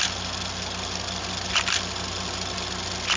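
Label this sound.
clicks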